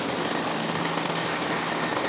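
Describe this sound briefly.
Bell 412 twin-turbine helicopter hovering close by.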